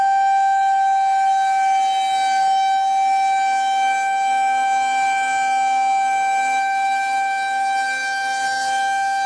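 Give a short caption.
Federal Signal 2001-130 electromechanical rotating siren sounding a steady single-pitch tone.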